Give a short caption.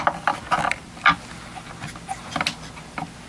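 Small metal parts of a Technics SL-1200 tone-arm base clicking and tapping as they are handled and fitted by hand.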